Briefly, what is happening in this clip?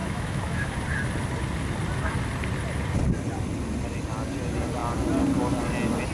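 Outdoor ambience: faint, indistinct voices of people close by over a steady low rumble.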